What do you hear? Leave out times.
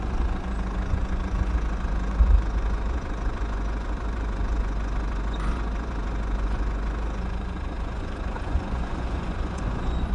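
Heavy truck engine sound, running steadily.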